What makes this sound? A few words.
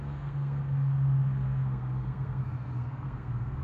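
motor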